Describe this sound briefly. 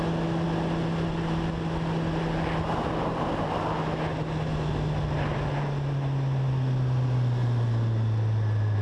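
Car engine and tyre-and-road noise heard from inside the cabin while cruising at a steady speed.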